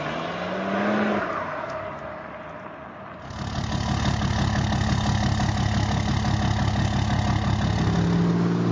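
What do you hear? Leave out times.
Diesel engines in a run of clips.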